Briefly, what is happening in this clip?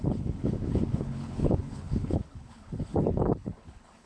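Wind buffeting the microphone in irregular gusts, over the low wash of water around a small boat on open sea.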